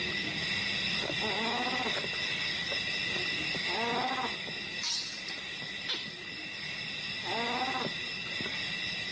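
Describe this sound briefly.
Steady trilling chorus of night insects.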